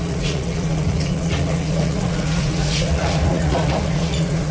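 A frying pan of eggs and vegetables sizzling gently on a low gas flame, under a steady low hum, with a few faint ticks of a knife cutting fresh coriander over the pan.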